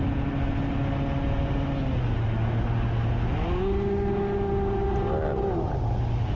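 Brushless electric motor and propeller of a Reptile S800 FPV flying wing heard from on board, with wind noise. Its pitch drops about one and a half seconds in, rises about three and a half seconds in and holds, then drops again near the end as the throttle is cut and added on the landing approach.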